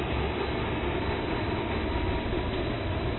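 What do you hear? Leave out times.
Redcat Gen8 Scout II RC crawler's electric motor and drivetrain whirring steadily as its snow-chained tyres churn through deep snow.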